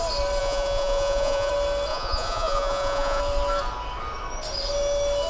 cryptomeria session in the forest at puy lepine - KODAMA session
session recorded by KODAMA during residency at APPELBOOM, September 2009